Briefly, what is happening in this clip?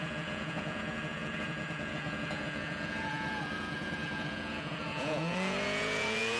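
Portable fire pump engine catching and running loud.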